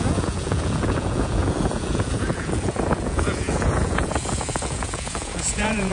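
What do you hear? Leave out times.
Steady wind rush and low rumble from a pickup truck on lake ice, heard through the open driver's window.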